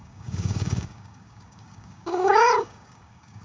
Sound effects > Animals
You can hear a Norwegian Forest Cat making her way home through the garden. She pauses to greet the garden with a soft meow, gives her fur a good shake, and meows once more.
animal, animals, cat, creature, greeting, growl, hello, meow, moan, outdoor, pet, purr